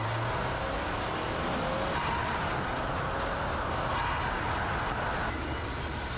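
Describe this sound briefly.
Turbocharged 2.0-litre four-cylinder engine of a tuned Ford Focus ST Mk3, fitted with an open cone intake filter and a large downpipe, driving along with its note rising and falling a few times. A steady rush of wind and road noise comes through, since the microphone is at the front grille.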